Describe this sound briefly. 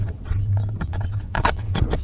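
Light clicks and knocks of a car's plastic centre console and its switches being pushed and fitted into place by hand.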